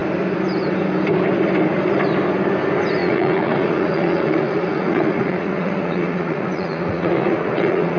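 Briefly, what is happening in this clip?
Steady hum of distant motor traffic, with a few faint knocks and short high chirps now and then.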